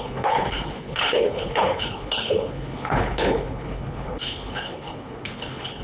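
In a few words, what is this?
cooking pot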